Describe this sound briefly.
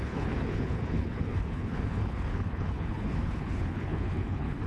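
Jet engines of a Boeing 737-800 running as the airliner moves along the runway, a steady heavy low rumble.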